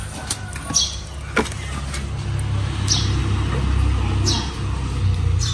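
A low rumble, like a motor vehicle going by, swelling through the middle, under a short high falling chirp that repeats about every second and a half, like a small bird calling. A sharp click about a second in.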